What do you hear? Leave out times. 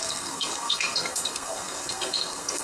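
Fish cakes frying in hot oil in a cast-iron skillet: a steady sizzle dotted with frequent sharp crackles and pops.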